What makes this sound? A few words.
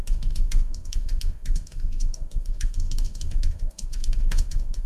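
computer keyboard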